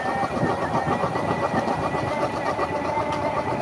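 The engine of a power engine gari running steadily as the vehicle drives along, with a steady whine over the engine noise.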